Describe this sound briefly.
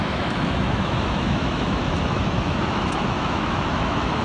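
Steady, heavy rush of water pouring over the American Falls at Niagara and crashing onto the rocks below.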